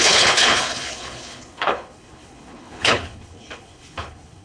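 Metal cake tin scraping as it slides across the oven's wire rack, then a few knocks as the rack goes in and the oven door is shut, the loudest about three seconds in.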